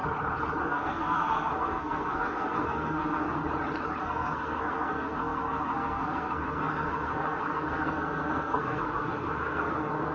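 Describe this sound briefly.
Forklift engine running steadily under light load as it pushes a heavy steel plate onto a truck bed.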